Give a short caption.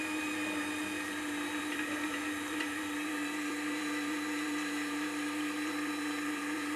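Record Power WG250 wet-stone sharpener's motor running with a steady hum, turning the leather profile honing wheel as the inside of a spindle roughing gouge's flute is honed against it to clear the burr.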